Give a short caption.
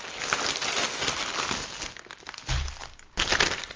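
Plastic mailer bag crinkling and tearing as it is ripped open and the wrapped contents pulled out.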